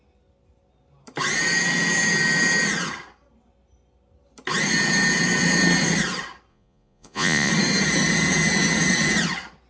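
KitchenAid 13-cup food processor motor pulsed three times, running about two seconds each time and winding down with a falling whine after each pulse. The blade is cutting ice water into pie-crust dough, with the water added a little at a time between pulses.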